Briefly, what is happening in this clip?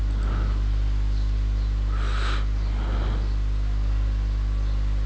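Steady low electrical hum, a low tone with a ladder of overtones, on a desktop recording microphone, with a few faint, soft short noises over it.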